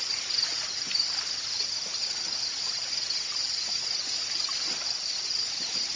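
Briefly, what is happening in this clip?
Crickets and other insects chirring: a steady high trill.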